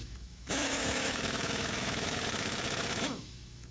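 Pneumatic impact wrench running for about two and a half seconds, driving a bolt down into the brake housing.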